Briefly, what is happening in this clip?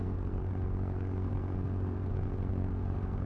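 Honda Grom 125's single-cylinder four-stroke engine running under way at a steady pitch.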